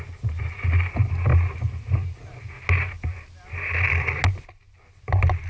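Kayak paddling: a rumbling, splashing noise as the paddle works, with a few sharp knocks in the second half.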